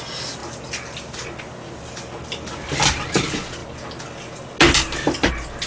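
Small clinks of chopsticks and dishes as two people eat jjajangmyeon, with a few louder clatters about three seconds in. A loud knock of a ceramic plate set down on the table comes just before five seconds in.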